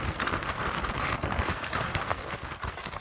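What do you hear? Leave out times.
Passenger train running along the line: a steady rumble and rush of wheel and wind noise from aboard the coach, with wind buffeting the microphone.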